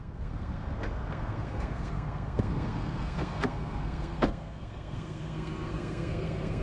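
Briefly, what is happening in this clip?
Car sounds: a steady low rumble of a car.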